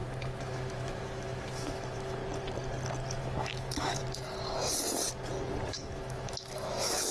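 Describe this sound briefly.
A person eating saucy noodles up close: about eight loud wet slurps at irregular intervals, with quieter chewing and mouth sounds between them, over a steady low hum.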